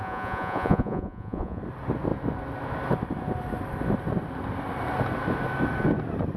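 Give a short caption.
Engine of a small tracked snow vehicle running under load as its front blade pushes snow, with a steady whine held through most of it.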